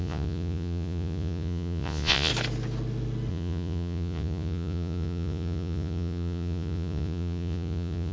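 Steady low electrical hum from the bench. About two seconds in comes one brief rustle of the paper leaflet being handled.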